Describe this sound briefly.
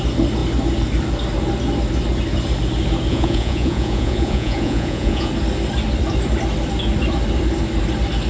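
Water trickling and dripping steadily as it circulates in a saltwater reef aquarium, over a low, constant hum.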